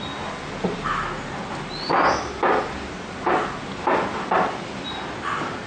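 Wheat-flour dough being mixed by hand in a glass bowl. About five sharp knocks come roughly half a second apart, starting about two seconds in.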